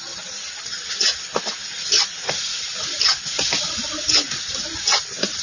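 Tomato curry cooking in a steel kadai over a wood fire: a steady hiss with irregular sharp pops and crackles, about two a second.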